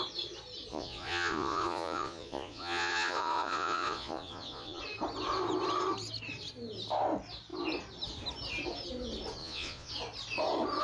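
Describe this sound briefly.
Newly hatched chicks peeping constantly in short high chirps.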